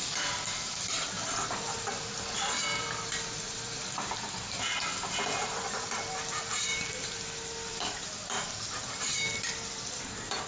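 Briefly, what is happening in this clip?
Green-plantain and shrimp koftas frying in hot oil in a metal kadai, a steady sizzle, with irregular scrapes and taps of a spatula against the pan as the browned koftas are lifted out one by one.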